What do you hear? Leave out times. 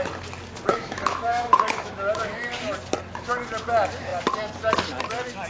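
Pickleball paddles striking a hard plastic ball in a rally, sharp pops coming at irregular intervals, over the chatter of spectators' voices.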